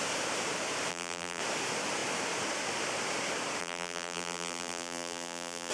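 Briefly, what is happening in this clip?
Waterfall in high flow after a week of heavy rain, its water rushing and splashing steadily over boulders into a rocky pool.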